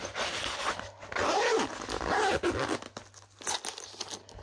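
Zip on a soft fabric clarinet case being pulled along, a scratchy run of zipper teeth for about three seconds, followed by a few light clicks of handling.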